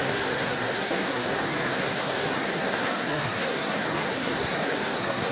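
Heavy rain pouring, a steady even hiss without breaks.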